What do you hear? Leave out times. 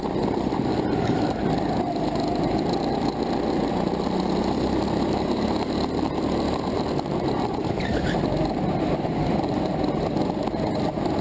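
Racing go-kart's motor recorded from on board, running hard without a break, its pitch rising and falling over and over as the kart speeds up and slows through the corners, over a constant rough rumble.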